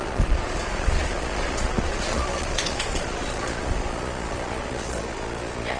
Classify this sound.
Soundscapes > Indoors